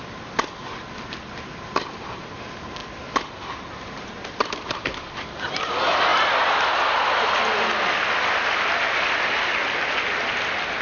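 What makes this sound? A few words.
tennis ball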